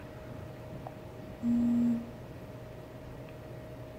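A short, steady low buzz lasting about half a second, about halfway through: the Moto G6's vibration motor giving its brief shutdown vibration as the phone powers off.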